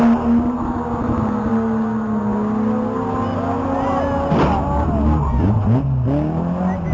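Several rear-wheel-drive banger race cars' engines revving hard as they slide round a tight bend and pass close by. Their engine pitch rises and falls as each car goes past.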